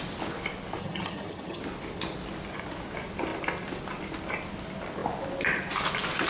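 Close-up chewing of a bite of shawarma, with soft wet mouth clicks. About five and a half seconds in, the aluminium foil wrapper crinkles louder as it is handled and peeled back.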